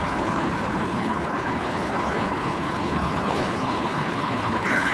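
Steady background noise with a faint steady tone running through it, and one short high call near the end.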